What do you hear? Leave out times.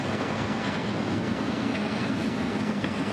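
Double-stack container train's loaded well cars rolling past close by: steady noise of steel wheels on the rails, with a steady low hum under it.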